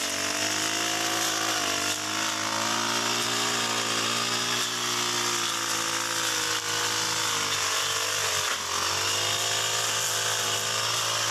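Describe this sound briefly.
Small two-stroke brush cutter engine running loud and steady, its pitch drifting up and down as the throttle is worked.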